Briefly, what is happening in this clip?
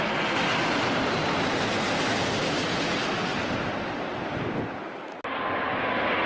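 Wide-body twin-jet airliners on final approach passing low overhead, one after another: loud jet engine noise with a high whining fan tone. The sound breaks into four separate passes, each cutting off abruptly.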